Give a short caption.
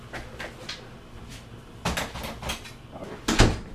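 Clicks and knocks of an interior door being handled.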